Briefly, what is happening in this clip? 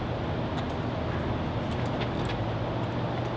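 Steady mechanical hum and rushing background noise.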